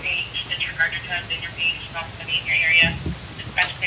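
Voice traffic over a handheld two-way radio: thin, tinny speech heard through the radio's small speaker, in short back-and-forth stretches.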